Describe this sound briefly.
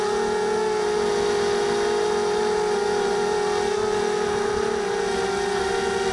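Quadcopter's Sunnysky 2204 2100 kV brushless motors and propellers whining steadily as it flies, the pitch shifting slightly with throttle, heard from the craft's onboard camera.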